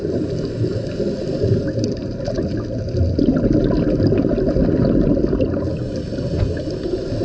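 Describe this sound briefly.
Scuba regulator breathing heard underwater.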